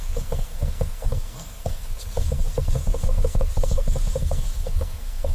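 Fingers rubbing lard into a leather knife sheath: a fast run of short rubbing strokes, several a second, quickest in the middle.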